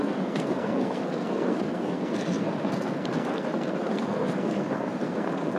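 Steady outdoor street noise, a continuous hiss scattered with faint light ticks and clicks.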